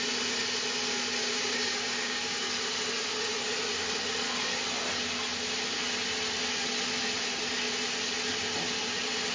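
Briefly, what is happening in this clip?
Rambo 5V CNC vertical milling machine running under power.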